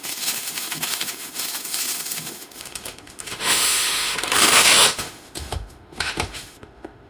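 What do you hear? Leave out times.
Kraft cooking paper crinkling and rustling as it is folded and pressed tightly around a thick sandwich.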